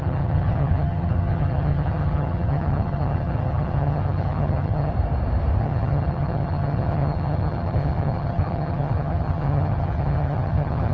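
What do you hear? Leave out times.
Norfolk Southern freight train, diesel locomotives and tank cars, rolling over a railroad bridge: a steady low rumble with a faint thin high whine above it.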